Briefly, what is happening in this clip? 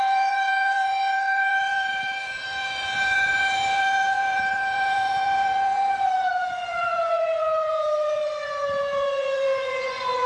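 Federal Signal 2001-SRN rotating electromechanical siren sounding its steady alert tone.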